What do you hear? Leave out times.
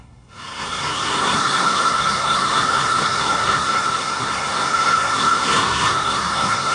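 A few light knocks.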